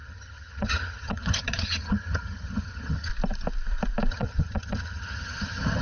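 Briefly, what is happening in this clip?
Wind buffeting the microphone with a constant low rumble, over irregular scraping and crackling of dry palm fronds and trunk fibre as they are cut and pulled away by hand.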